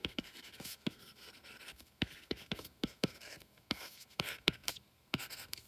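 A stylus tip tapping and clicking on an iPad's glass screen during handwriting, with irregular sharp ticks, a few a second.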